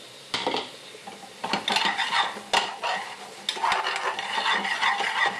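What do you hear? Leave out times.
A steady hiss from chicken curry cooking in an aluminium pan on the hob, broken by a few single clicks.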